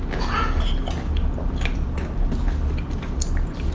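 A person gulping water from a plastic water bottle, with scattered clicks and crackles from the bottle and mouth.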